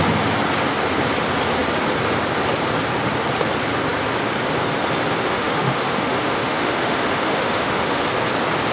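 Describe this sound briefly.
Steady rain falling on wet pavement, an even continuous hiss, with a couple of faint ticks.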